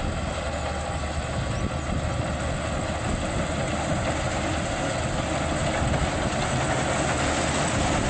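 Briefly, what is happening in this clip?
Maxxi Bimo 102L rice combine harvester's diesel engine running steadily under load as the machine cuts and threshes rice, with a continuous mechanical clatter.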